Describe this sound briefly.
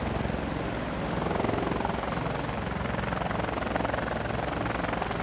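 Helicopter running steadily.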